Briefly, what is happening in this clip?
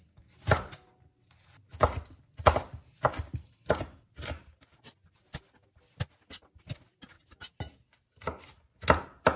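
Chef's knife chopping chili peppers and garlic on a bamboo cutting board.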